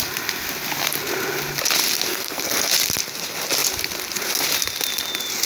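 Tall dry grass and weed stems crackling and rustling as someone walks through them, with irregular crunches and a sharper, louder one about two and a half seconds in.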